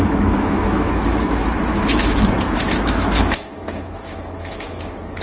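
Metal ladle clicking and scraping against a bowl while tteokbokki is served, a quick run of small clicks about two seconds in, over a steady low hum. The hum cuts off abruptly past halfway, leaving faint room tone.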